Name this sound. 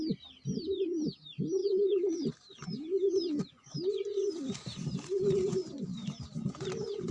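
pigeon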